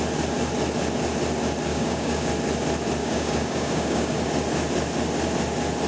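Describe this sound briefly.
Cabin noise of a Dash 8-300 turboprop airliner on approach, heard beside the engine: the steady drone of the turboprop engine and its four-blade propeller, a fast low throb with a steady whine above it.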